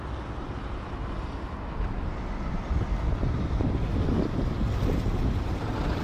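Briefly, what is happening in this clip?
Road traffic passing close.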